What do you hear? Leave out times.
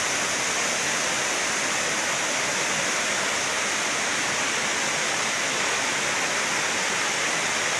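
Tirathgarh Falls on the Kanger River: white water pouring over stepped rock ledges and churning in the pool below, a steady, hissing rush that does not change.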